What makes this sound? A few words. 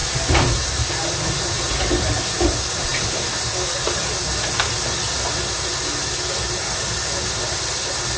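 spice shaker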